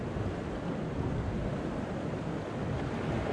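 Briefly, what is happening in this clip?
Sea surf washing in among rounded shore boulders: a steady rush of water that swells a little as each wave comes in.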